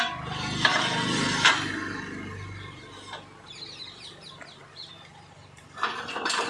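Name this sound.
knocks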